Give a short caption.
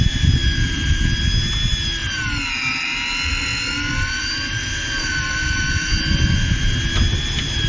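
Daiwa electric fishing reel winding in line under a heavy load, its motor whining steadily and dipping in pitch now and then as the fish on the bottom pulls against it. Bursts of low rumbling noise come and go under the whine.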